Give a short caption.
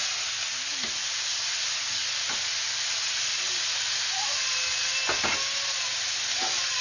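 Beef, onion, ají amarillo and garlic sizzling steadily in a very hot frying pan as they are stir-fried with a wooden spatula.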